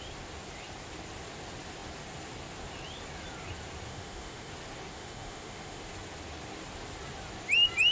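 Sirtu songbird calling over a steady rain hiss: a few faint short chirps, then near the end a loud quick run of four or five sharply rising notes.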